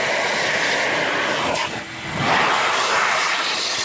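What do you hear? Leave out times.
Vacuum cleaner run as a blower, a loud steady rush of motor and air, pushing air into a scooter's oil-cooler line to test that it flows through.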